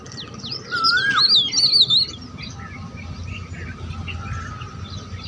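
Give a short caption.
Birds chirping.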